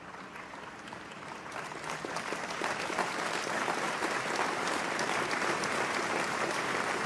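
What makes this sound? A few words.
audience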